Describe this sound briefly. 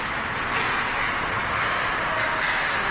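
Ice hockey game sound in an indoor rink.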